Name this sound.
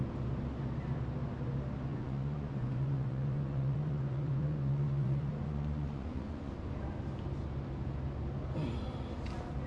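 machine hum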